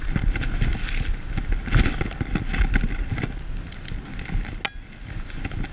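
Skis sliding and scraping through snow on a downhill run, with wind rushing over the camera's microphone. One sharp click about four and a half seconds in.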